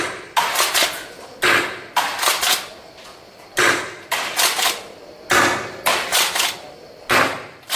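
Gas-powered Secutor Velites airsoft shotgun, its shortest model, firing five shots about two seconds apart. Each sharp crack is followed within a second by a few quicker, fainter clacks.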